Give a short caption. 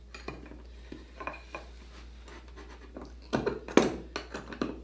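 Metal hand tools clinking and a metal blade scraping and prying at the joint where a mahogany table leg meets its base, with irregular knocks and taps.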